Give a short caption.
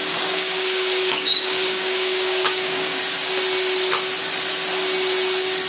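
Electrolux Slimline Z1165 canister vacuum cleaner running steadily in its unrestored state, a constant motor hum over rushing air.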